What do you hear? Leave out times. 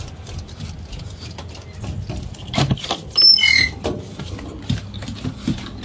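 A run of light clicks and knocks over a faint low hum.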